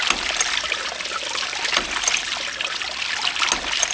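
Hydraulic ram pump waste valve cycling, snapping shut with a sharp clack three times, about every second and three-quarters, over a steady trickle of water spilling from the valve. The pool of water held over the valve by a screw-on bushing cup does not muffle the clack.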